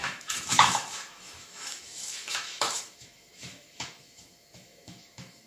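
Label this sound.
food mixing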